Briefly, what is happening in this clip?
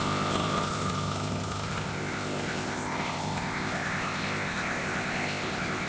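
Petrol walk-behind lawn mower engine running steadily while mowing grass.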